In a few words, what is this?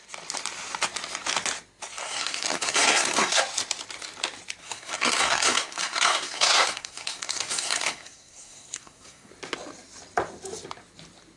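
plastic bag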